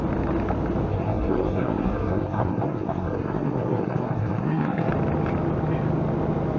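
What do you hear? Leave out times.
Tractor-trailer's engine running steadily at highway speed, heard inside the cab along with road and wind noise.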